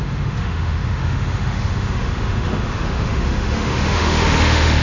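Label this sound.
road traffic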